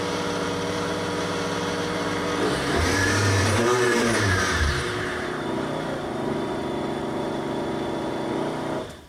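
Vitamix Venturist V1200 blender motor running on a timed program. It runs as a steady whine, swells and shifts in pitch about two and a half to four and a half seconds in, then settles and cuts off just before the end as the timer runs out.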